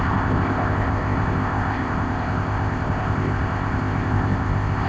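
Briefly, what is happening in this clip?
Vacuum hoses handled in an engine bay.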